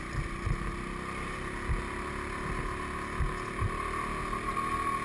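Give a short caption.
Go-kart engine running steadily under way, picked up by a camera mounted on the kart.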